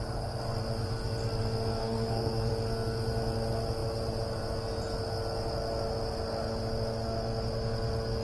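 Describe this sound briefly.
Steady chorus of crickets trilling, a continuous high-pitched drone, over a low, even hum from a distant engine.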